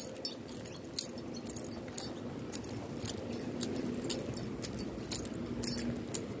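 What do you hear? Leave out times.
Footsteps walking on an asphalt railway platform, with irregular sharp clicks and taps over a faint steady hum.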